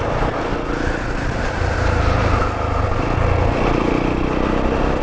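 TVS motorcycle being ridden: a steady engine note buried in heavy, uneven low rumble from wind and road on the microphone. The sound cuts out for an instant near the end.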